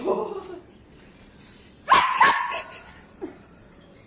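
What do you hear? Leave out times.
A dachshund barking and yipping in short separate calls.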